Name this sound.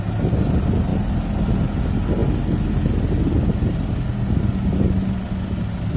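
backhoe loader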